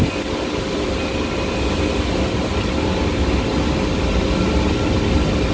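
Steady low machine rumble with a faint constant hum.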